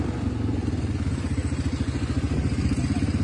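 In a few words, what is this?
motorcycle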